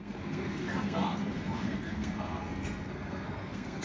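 Passenger train coaches rolling past close by, a loud steady rumble with a low hum, with voices heard over it.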